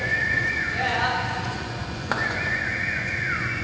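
A horse whinnying twice. Each faint call lasts about a second and a half, holding a high pitch and then falling away.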